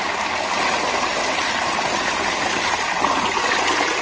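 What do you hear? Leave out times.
Water gushing from a hose and splashing into a concrete trough as offal is rinsed under it, a steady rush of water.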